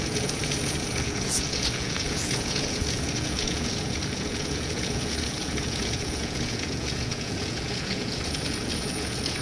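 Large stainless steel pot of bean soup boiling hard: a steady bubbling with a fine crackle, and a couple of slightly louder pops about two seconds in.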